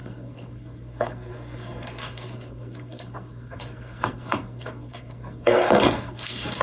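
Light clicks and taps of metal weaving tools against a potholder loom. About five and a half seconds in, a louder scraping rustle lasts roughly two seconds as the tools are drawn out of the cotton loops and laid on the table.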